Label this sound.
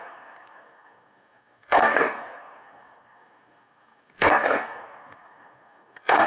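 pistol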